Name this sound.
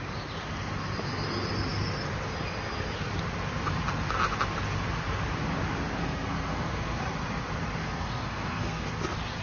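ambient noise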